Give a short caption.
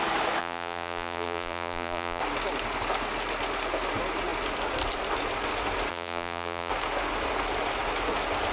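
Engine of a MOB-Flextrac tracked concrete-mixer carrier running steadily, in several takes spliced together.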